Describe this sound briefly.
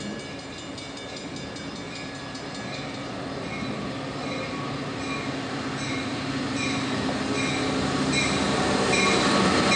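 Metra commuter train, a diesel locomotive hauling bilevel cars, pulling in past the platform.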